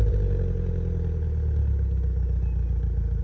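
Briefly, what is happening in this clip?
2005 Subaru Impreza Spec C Type RA's turbocharged flat-four, heard at its Kakimoto exhaust with Tomei manifold and SARD catalyst.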